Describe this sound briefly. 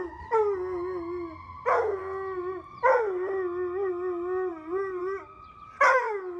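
A fire truck's siren wails, sweeping down and back up.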